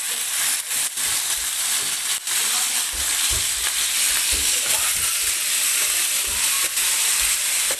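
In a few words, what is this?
frying pan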